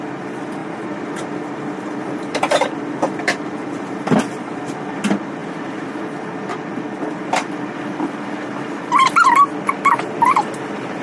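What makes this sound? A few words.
animal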